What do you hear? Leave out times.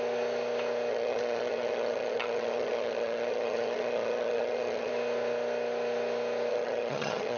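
Hydraulic forging press running with a steady, loud pump-and-motor hum while it cuts into a glowing steel block.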